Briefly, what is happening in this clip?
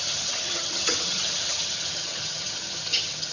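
Ginger paste sizzling steadily in hot oil with whole spices in a stainless steel pressure cooker. Short sharp clicks and scrapes of a spoon against the steel pot are heard now and then as it is stirred.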